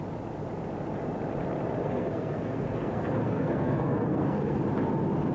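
Steady roar from an industrial plant putting out smoke beside a gas flare, an even rumble that slowly grows louder. A few sharp clicks come right at the end.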